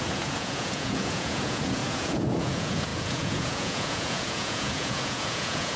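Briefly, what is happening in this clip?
Heavy thunderstorm downpour: a loud, steady rush of rain pouring onto the street and garden.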